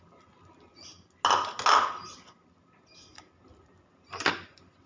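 Kitchenware knocking against a stainless steel cooking pot while sliced carrots are tipped in and stirred: a loud double clatter about one and a half seconds in, and another single knock near the end.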